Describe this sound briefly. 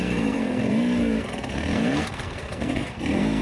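Dirt bike engine revving up and dropping back again and again as it is ridden, with some clatter from the bike over rough ground.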